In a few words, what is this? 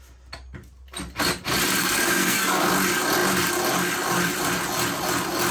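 cordless drill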